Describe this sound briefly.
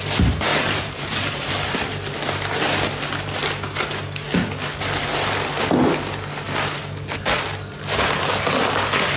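Thin plastic grocery bags rustling and crinkling as they are handled and set down on a table, with a few soft thumps of items being put down.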